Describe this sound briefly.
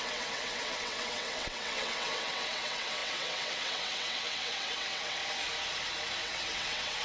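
Horizontal band sawmill running steadily, its blade cutting lengthwise through a large teak log with an even, hissing noise.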